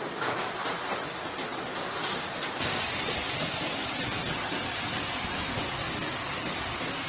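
Fast floodwater rushing through a street and pushing cars along, a loud continuous rushing noise that surges unevenly at first. About two and a half seconds in it changes abruptly to a steadier, brighter rush of water.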